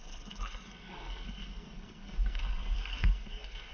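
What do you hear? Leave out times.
KTM 300 EXC two-stroke dirt bike chugging slowly through scrub.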